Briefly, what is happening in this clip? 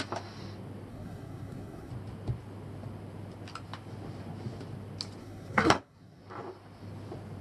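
Scattered clicks and knocks of a hard camera housing being handled and pushed onto a riflescope's eyepiece.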